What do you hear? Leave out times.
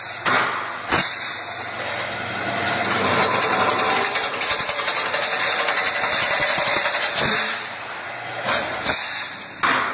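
Automatic chain-link fence weaving machine running.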